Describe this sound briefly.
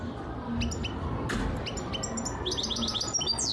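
European goldfinch singing.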